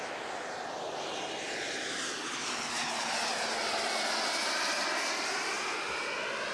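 A pair of radio-controlled Embraer EMB 312 Tucano scale models flying a pass in formation, their turboprop engines running steadily with a high whine; the sound swells to its loudest about four and a half seconds in, with a sweeping, phasing quality, then begins to fade.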